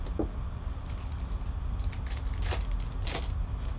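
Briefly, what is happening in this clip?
Wrapper of a Topps baseball card pack torn open and crinkled in the hands, with cards slid and flicked out of it: irregular crisp crackles and clicks over a low steady hum.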